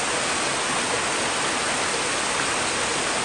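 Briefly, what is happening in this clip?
Steady, unbroken rushing of water circulating in a running aquarium, with a faint high steady whine above it.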